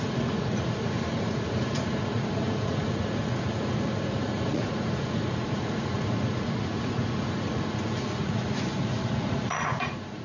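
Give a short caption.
Potato chunks dropped into a frying pan of chicken adobo simmering with a steady hiss.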